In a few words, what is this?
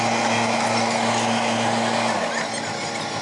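excavator engine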